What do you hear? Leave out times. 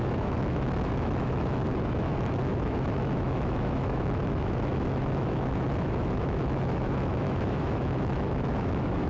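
Motorcycle cruising at steady motorway speed: a constant engine hum under a rush of wind and tyre noise, with no change in revs.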